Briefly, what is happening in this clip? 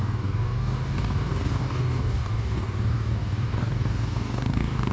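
Quad bike (ATV) engine running steadily, heard from aboard the machine as it crawls over a rough trail.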